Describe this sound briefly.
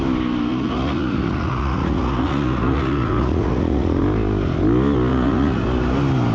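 Husqvarna FC 350 four-stroke single-cylinder dirt bike engine, heard on board, revving up and down over and over as the rider accelerates, shifts and backs off around a motocross track.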